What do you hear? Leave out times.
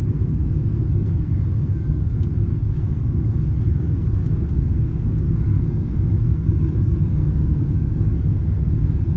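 Cabin noise of a Boeing 777-200ER on final approach, heard from a seat behind the wing: a steady, even low rumble of the engines and rushing air that holds unchanged throughout.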